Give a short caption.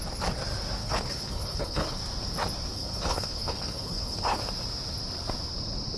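Serrated hand sickle cutting through bunches of dry paddy stalks close to the ground.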